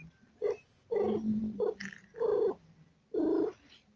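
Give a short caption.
A mother cat in labour purring.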